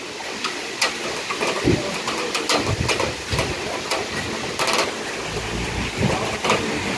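Rain dripping: scattered drops ticking irregularly on a hard surface close by, over a faint steady hiss of rain.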